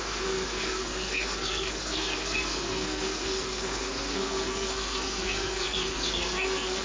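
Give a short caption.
Natural bush ambience.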